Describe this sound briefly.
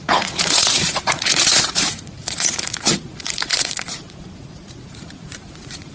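Hands pressing and squeezing foam-bead slime (floam), the tiny polystyrene beads crackling and crunching in irregular bursts.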